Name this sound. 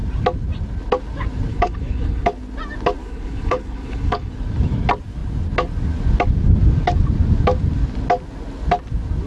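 adze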